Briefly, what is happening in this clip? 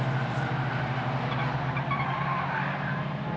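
Nissan S15 Silvia's four-cylinder engine driven hard on a race circuit, its pitch climbing and dropping back as it revs and eases off, with the tyres squealing through corners several times.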